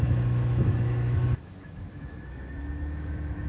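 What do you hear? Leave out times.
Motorized river canoe's engine running steadily and loudly under way.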